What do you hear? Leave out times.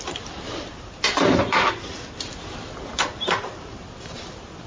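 Mostly near silence, broken by scattered faint clicks and three louder short knocks.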